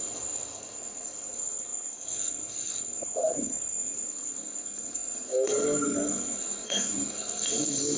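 Crickets chirring in one steady high-pitched tone, with two sharp clicks a little over a second apart about two-thirds of the way through.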